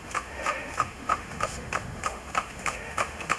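New Forest Pony trotting on a tarmac lane, its hooves clip-clopping in an even rhythm of about three to four strikes a second.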